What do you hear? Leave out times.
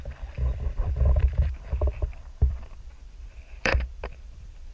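Underwater noise picked up through a GoPro's waterproof housing: low rumbling and bumping of water and handling against the case. Two sharp clicks.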